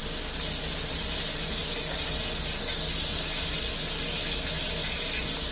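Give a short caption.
Stir-frying in a wok over a gas burner with the kitchen exhaust hood running.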